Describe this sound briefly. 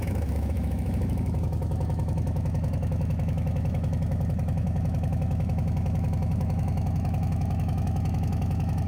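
2019 Harley-Davidson Fat Boy's Milwaukee-Eight 114 V-twin, breathing through a Two Brothers (TBR) 2-into-1 exhaust, being started: a brief crank.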